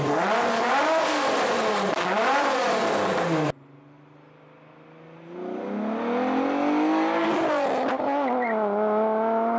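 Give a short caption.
VW Golf Mk3 engines in three separate recordings.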